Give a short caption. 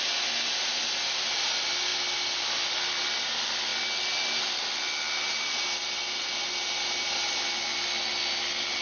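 Skilsaw 15-amp 10-inch worm-drive table saw running steadily with a Diablo carbide blade, ripping a two-by-four lengthwise.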